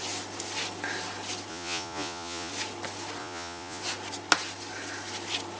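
Hands kneading soft pizza dough on a floured wooden tabletop: soft rubbing and pressing with light pats, and one sharper knock about four and a half seconds in.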